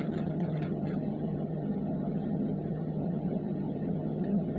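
Steady hum of a pickup truck running while parked, heard inside its cab.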